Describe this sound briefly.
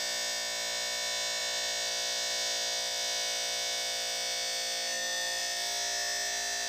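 Abrasive cut-off disc spinning at high speed and grinding through the metal gates of a tree of femoral implant castings, cutting them free.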